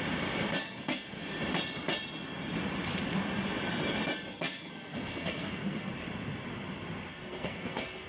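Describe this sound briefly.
Wheels of a long train of PKP Intercity passenger coaches rolling past, clicking sharply and irregularly over rail joints, with faint wheel squeal.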